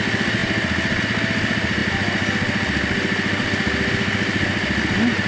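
Arctic Cat ATV engine running steadily while its winch reels in a chain to pull a dead stump over, with a steady high whine over the engine. A brief rising squeak near the end.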